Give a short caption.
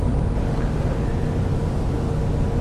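Steady low rumble and hum of room background noise, with a few faint clicks.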